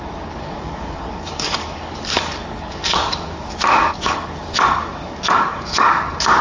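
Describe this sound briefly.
Knife chopping food on a cutting board in separate, irregular strokes.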